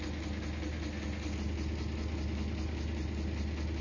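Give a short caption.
Fabric pleating machine running.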